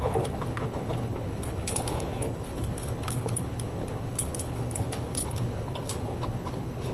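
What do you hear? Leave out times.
Hard-plastic action figure parts being handled and the legs fitted onto the body.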